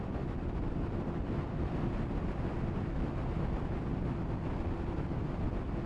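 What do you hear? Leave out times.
Yamaha YZF-R6 sportbike's 600cc inline-four running at a steady cruise, holding one even engine note. Heavy wind rushes over the camera microphone.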